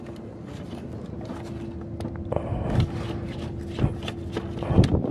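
Scraping and clicking of a hand and tools working in a car's engine bay, taking out a spark plug, with a few louder knocks in the second half over a faint steady hum.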